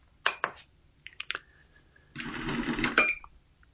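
A couple of sharp clicks, then a power screwdriver set to 5 inch-pounds runs a fastener down for about a second. The run ends with a short high tone as the torque is reached and a new peak of about 5 inch-pounds is captured.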